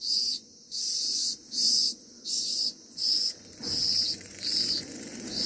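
Cicada buzzing in short, high-pitched pulses, about eight evenly spaced buzzes.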